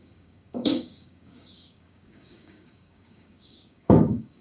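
Centurion D5 Evo one-piece plastic gate-motor base being handled and turned over on a table: a few knocks and clatters of hard plastic, the loudest about four seconds in. Faint bird chirps are heard in the background.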